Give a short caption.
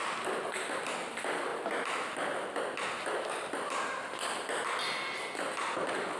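Table tennis balls striking bats and tables.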